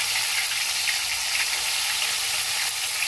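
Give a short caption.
Whole salted round scad (galunggong) deep-frying in hot oil: a loud, steady sizzle with fine crackling.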